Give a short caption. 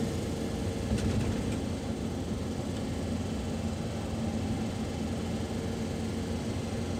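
Suzuki Carry's engine heard from inside the cab while driving.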